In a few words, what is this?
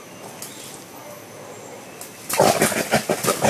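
boar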